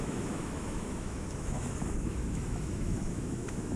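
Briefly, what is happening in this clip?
Ocean surf breaking and washing up the sand, with wind rumbling on the microphone.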